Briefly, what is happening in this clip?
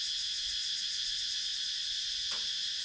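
A chorus of cicadas calling in a steady, unbroken high-pitched drone with a fast pulsing texture.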